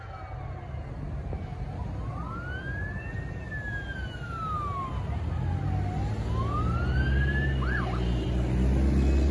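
Emergency vehicle sirens wailing in slow rising and falling sweeps, overlapping, with a couple of quick chirps about seven and a half seconds in. Through the second half a passing vehicle's engine rumble grows louder than the sirens.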